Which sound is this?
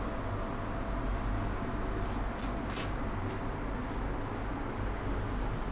Soundscapes > Urban
Paris ambience through open window 250703
Ambient sound recorded July afternoon 4pm, hot weather, from inside a room on the fourth floor, wide open window onto a side street in Paris. Sounds of traffic, occasional voices, distant siren. Stereo recording with Tascam DR-05X.
street, traffic, city